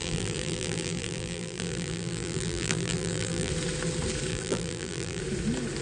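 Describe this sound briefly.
Sirloin steak sizzling in oil in a hot frying pan, with fine crackling spits.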